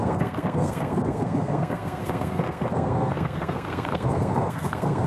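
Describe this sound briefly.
Wind rumbling on the microphone of a camera riding on a moving e-bike, steady throughout, with scattered small clicks and ticks.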